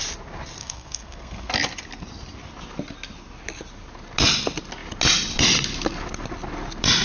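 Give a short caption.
Scattered clicks, taps and short scrapes, with a few brief splashes, as wet rock around an embedded green stone is worked with a flat metal tool.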